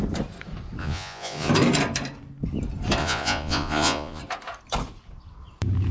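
Irregular clicks, rattles and scrapes of a tie-down strap being pulled tight around a metal jerry can in a mini truck's bed. Near the end a steady low hum of the mini truck's engine running cuts in suddenly.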